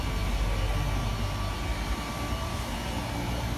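A steady low mechanical rumble with an even hiss, unchanging throughout.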